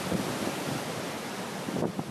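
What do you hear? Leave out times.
River swollen by heavy rain rushing in whitewater over and between granite boulders, a steady dense noise of water with a few brief thumps.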